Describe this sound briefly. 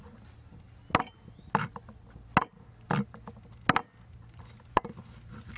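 A blade chopping on wood: about a dozen sharp, irregular strikes, several coming in quick pairs.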